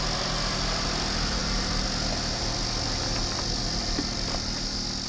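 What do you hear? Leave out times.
Insects drone steadily at a high pitch.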